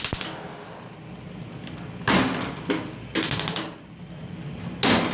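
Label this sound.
stove igniter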